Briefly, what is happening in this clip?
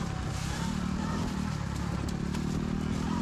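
Sur Ron electric dirt bike ridden along a trail, its motor whine rising and falling with the throttle over a steady low rumble of riding noise.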